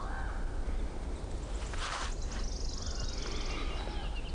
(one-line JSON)
{"title": "Eurovelo, Polska - crows getting away", "date": "2019-06-11 16:36:00", "description": "trying to catch a group of active crows on a forest path. (roland r-07)", "latitude": "54.79", "longitude": "17.75", "altitude": "14", "timezone": "Europe/Warsaw"}